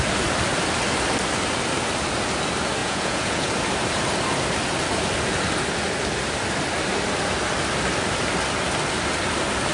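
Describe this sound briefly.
Heavy downpour of rain and hail on a street and parked cars, a dense, steady hiss.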